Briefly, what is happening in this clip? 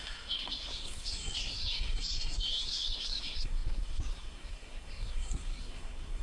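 Many wild birds chirping and calling, short high sweeping notes throughout.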